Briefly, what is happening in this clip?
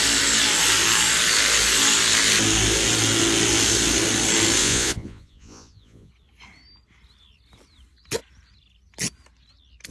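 Electric sheep-shearing handpiece running steadily as it clips fly-struck wool from a sheep's back.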